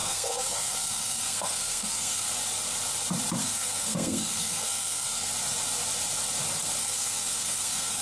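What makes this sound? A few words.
frying food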